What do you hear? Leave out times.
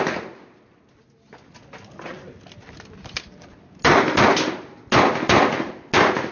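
Smith & Wesson 929 9mm revolver fired rapidly in three strings of shots, mostly in quick pairs.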